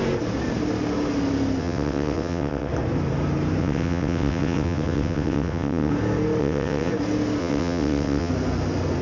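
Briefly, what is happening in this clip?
Dirt Super Late Model race car's V8 engine heard from inside the cockpit, its pitch rising and falling as the car goes around the track.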